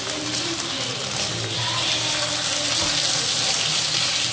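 Chopped pork sisig with onion and chili sizzling steadily in a nonstick frying pan while a spatula stirs it.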